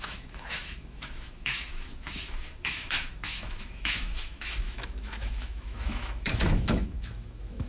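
Slippers scuffing on a wooden floor in a series of shuffling footsteps, then a heavier handling noise and small clicks as a round doorknob is grabbed and turned near the end.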